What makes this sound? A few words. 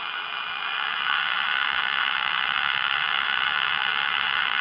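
vacuum cleaner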